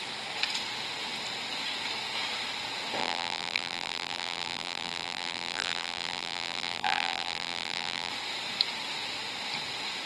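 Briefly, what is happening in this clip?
Steady hiss of room tone in a quiet church, with a few faint clicks and small knocks scattered through it.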